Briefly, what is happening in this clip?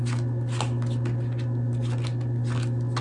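A sleeved Pokémon trading-card deck being shuffled by hand: a steady run of soft card clicks and flicks, with a few louder snaps, over a constant low hum.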